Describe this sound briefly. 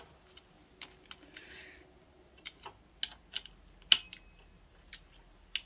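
Small steel socket on an extension clicking and tapping against the clutch pressure-plate bolts of a pit bike engine as they are run in by hand during reassembly: an irregular scatter of sharp metal clicks.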